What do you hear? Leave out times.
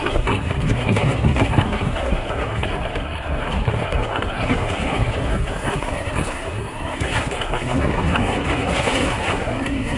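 Wind buffeting the microphone and rustling as a handheld camera is carried at a run along a wire fence.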